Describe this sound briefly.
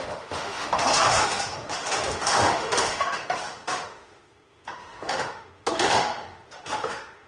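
Pots, pans and metal kitchen utensils clattering, knocking and scraping on a stovetop and counter, coming in irregular spells with short lulls between them.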